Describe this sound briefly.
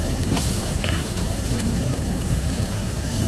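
Meat sizzling on a tabletop Korean barbecue grill, over a steady low hum. Scattered light clicks of tongs and chopsticks on metal dishes.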